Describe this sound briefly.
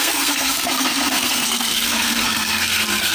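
Water pouring in a steady, unbroken stream into a large metal cooking pan (tasla), filling it.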